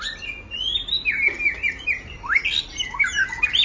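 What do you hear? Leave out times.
Many caged songbirds chirping, trilling and whistling at once, their calls overlapping in a dense, continuous chorus.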